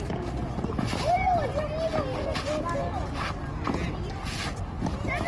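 Children's voices calling out across the tennis courts, with a few sharp pops of racquets striking a green low-compression tennis ball during a rally.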